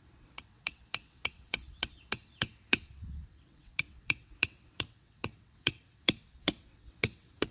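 A hatchet's back being used as a hammer to drive a tent stake into the ground: two runs of about ten quick, sharp strikes each, roughly three a second, with a brief pause about three seconds in. Each strike has a short ringing tone.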